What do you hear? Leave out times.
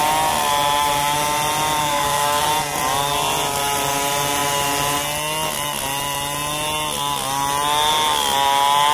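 Large two-stroke chainsaw running at full throttle, ripping lengthwise through a hard acacia mangium log; its engine pitch wavers up and down as the chain bites and eases in the cut.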